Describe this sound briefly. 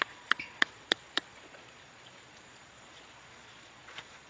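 Insects droning in one steady, high-pitched note.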